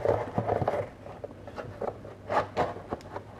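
Luger P08 pistol being pushed into a stiff leather holster: a series of short, irregular leather scrapes and soft knocks of the pistol against the leather, with the holster flap being handled near the end.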